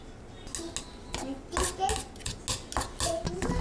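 Chopsticks clacking against a small stainless steel bowl while stirring ume plum paste with mirin, a quick run of sharp clicks. Near the end, green beans tumble from a colander into the steel bowl with a louder clatter.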